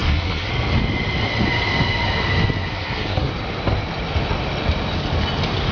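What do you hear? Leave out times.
Tokyu Setagaya Line two-car tram passing close by, its wheels rumbling on the rails.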